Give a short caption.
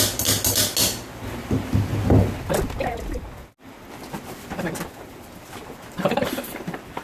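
A table knife clinking and scraping against a mixing bowl while stirring scone dough.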